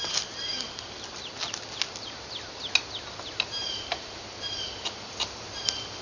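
A bird calling in the background, a short high chirping phrase repeated about once a second, with a few light clicks and taps from a crescent wrench being fitted onto a bicycle pedal.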